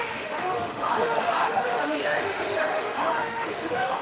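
Indistinct chatter of many voices at once, players and spectators talking and calling out, echoing in a large indoor hall; it grows louder about a second in.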